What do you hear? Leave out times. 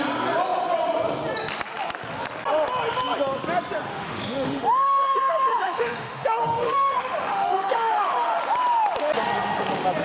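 Live basketball play in a sports hall.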